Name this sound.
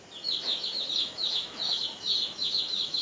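bird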